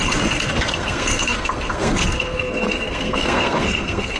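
Mountain bike rattling down a rough dirt trail: chain and parts clinking and knocking over the bumps, with tyre noise on the dirt and a steady high whine underneath.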